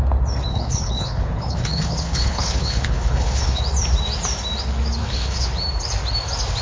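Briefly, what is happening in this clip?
Small birds chirping, short high notes repeated many times, over a steady low rumble.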